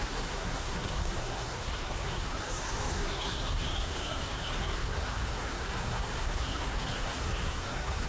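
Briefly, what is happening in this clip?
Flowing stream water, a steady rush with a deep low rumble, with short high chirps scattered through it.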